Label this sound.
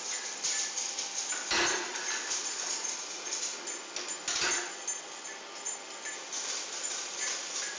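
cutting machine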